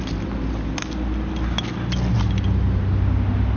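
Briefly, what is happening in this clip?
Footsteps crunching down a bank of dry grass and twigs.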